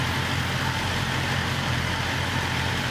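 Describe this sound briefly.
BMW S 1000 RR's inline four-cylinder engine idling steadily, with no revving.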